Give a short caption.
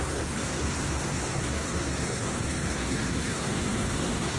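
Waterfall.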